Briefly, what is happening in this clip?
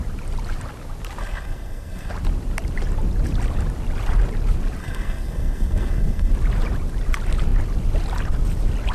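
Wind rumbling on the microphone, with small clicks and rustles of twigs and birch bark being handled.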